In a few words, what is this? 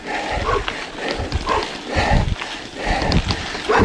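dog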